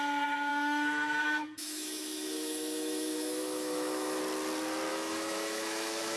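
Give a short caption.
Two ocean liners' steam whistles in turn.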